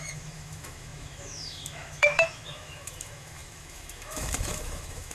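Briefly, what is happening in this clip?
Budgerigars chirping in short rising calls now and then.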